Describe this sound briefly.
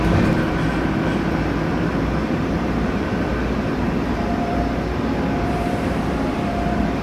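Seoul Subway Line 5 train heard from inside the car, pulling away and picking up speed.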